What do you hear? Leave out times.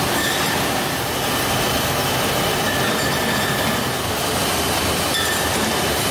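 Beer bottling line running: a steady, dense mechanical clatter of machinery and glass bottles moving on conveyors, with faint high squeaks coming and going.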